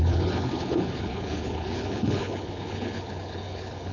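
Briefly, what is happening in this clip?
Old Toyota Dyna dump truck manoeuvring over dirt, its engine revving up and dropping back in repeated surges.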